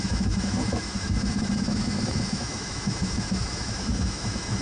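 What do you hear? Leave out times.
Repeated wiping and rubbing strokes of a hand-held wipe across the Prusa i3 MK2S's PEI-surfaced print bed as it is cleaned, uneven and swelling with each stroke, over a steady high hiss.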